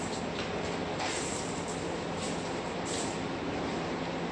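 Milwaukee core drill running steadily on its wall mount, coring concrete, with a constant low hum under the grinding noise. A few brief scraping hisses sit on top.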